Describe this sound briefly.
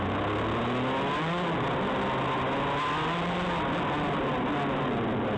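TM KZ10C 125 cc two-stroke shifter kart engine heard onboard at racing speed, loud, its pitch rising and falling repeatedly as it accelerates, shifts and slows for corners. The engines of the karts close ahead sound at the same time, several engine notes crossing each other.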